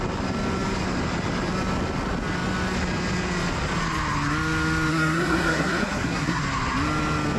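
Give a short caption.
Racing kart engine at speed, heard onboard.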